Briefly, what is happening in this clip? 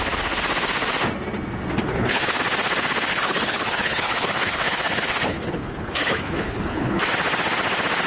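Ramp-mounted machine gun aboard a V-22 Osprey firing four long bursts of rapid automatic fire.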